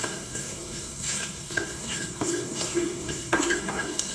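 Wooden spatula stirring whole spices (cumin, mustard, fennel and nigella seeds) in hot oil in a metal kadhai, with irregular scrapes and taps against the pan over a light sizzle as the spices roast.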